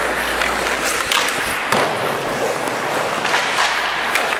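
Ice hockey skate blades scraping and carving on rink ice during practice play, a steady grinding hiss, broken by a few sharp knocks of sticks and pucks, the loudest about two seconds in.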